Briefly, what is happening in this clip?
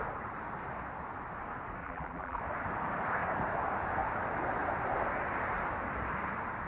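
Traffic passing on the bridge.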